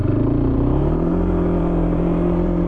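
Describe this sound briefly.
Kawasaki Brute Force 300 ATV's single-cylinder four-stroke engine idling with a fast, even pulse.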